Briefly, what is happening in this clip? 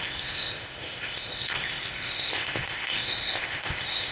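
Insects chirping in short, high, repeated trills, with scattered sharp clicks and crackles of dry leaves.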